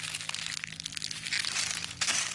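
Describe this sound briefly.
Broken phone screens and plastic scraps crunching and crackling as a stick rakes through a heap of discarded phones. The scrapes and crackles come irregularly, one after another.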